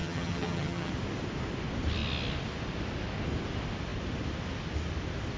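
Small surf waves breaking and washing up the sand at the water's edge, a steady rushing wash, with a low rumble of wind on the microphone.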